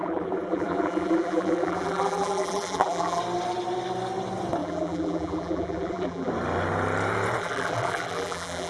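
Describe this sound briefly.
Race cars accelerating out of a tight corner one after another. Their engine notes climb through the gears and drop back at each upshift, with several cars' engines overlapping.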